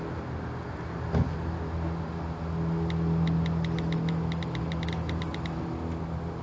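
A quick run of smartphone keyboard tap clicks, roughly seven a second for under three seconds midway through, over a steady low vehicle hum. A single sharp knock comes about a second in.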